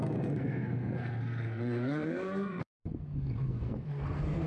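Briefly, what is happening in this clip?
Rally car engines revving hard through a bend, the pitch climbing and dropping with throttle and gear changes.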